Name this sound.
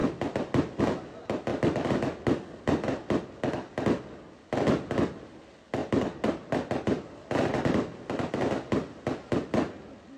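fireworks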